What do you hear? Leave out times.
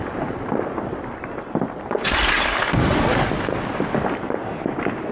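Aerial fireworks bursting one after another.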